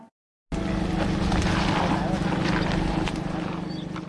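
A motor running steadily with a low hum. It starts abruptly under a second in and fades away near the end, with faint voices underneath.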